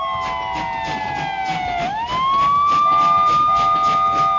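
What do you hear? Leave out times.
Wailing siren.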